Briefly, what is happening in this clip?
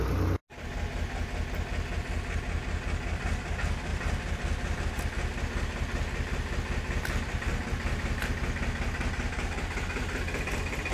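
Powertrac 439 Plus tractor's diesel engine running steadily.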